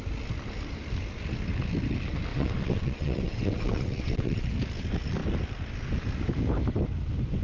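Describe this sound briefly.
Wind buffeting the microphone of a mountain bike-mounted camera, over the rumble of knobby tyres rolling on a gravel dirt track. Frequent small clicks and rattles come from the bike jolting over bumps.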